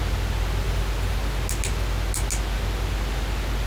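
Light taps on a smartphone screen: two quick pairs of faint clicks, the first less than two seconds in and the second about half a second later, over low room tone.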